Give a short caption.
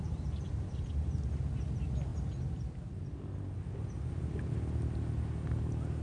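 Strong wind buffeting the microphone, a steady low rumble.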